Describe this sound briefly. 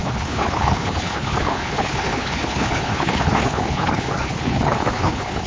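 Thai longtail boat under way on a canal: its engine running steadily, with water along the hull and wind noise on the microphone.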